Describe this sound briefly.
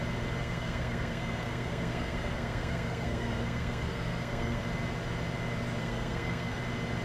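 Steady machine hum with a faint high whine over an even hiss.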